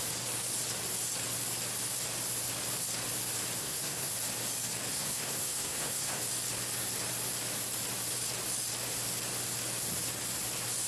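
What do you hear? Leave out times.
Pencil-painting machine running, a steady hiss over a low hum.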